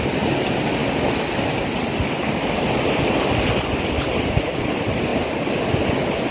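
Steady rushing of muddy floodwater flowing past a washed-out road edge.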